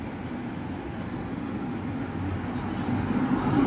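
City street traffic: a steady hum of cars on the road, growing louder near the end as a car approaches.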